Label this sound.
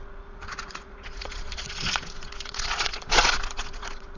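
card pack wrapper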